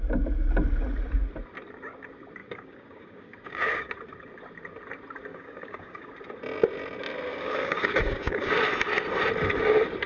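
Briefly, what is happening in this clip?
Onboard sound of a sailing keelboat under way: wind buffeting the camera's microphone over water rushing along the hull, with scattered knocks and rubbing from crew and lines moving against the boat.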